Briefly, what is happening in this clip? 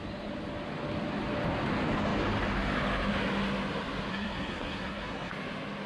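A motor vehicle passes on the road alongside.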